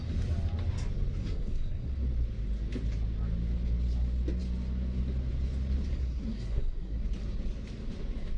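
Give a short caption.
Cabin sound of a moving double-decker bus: a steady low engine and road rumble, with occasional short clicks and rattles.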